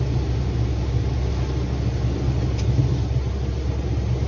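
Steady low rumble of a car driving on a wet highway, heard from inside the cabin: engine and tyre noise on the wet road.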